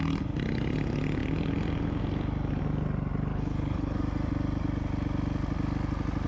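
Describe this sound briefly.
Dual-sport dirt bike engine running steadily on the trail.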